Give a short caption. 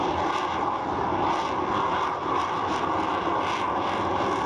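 Lockheed Martin F-35A's single Pratt & Whitney F135 turbofan engine, heard as loud, steady jet noise as the fighter climbs overhead.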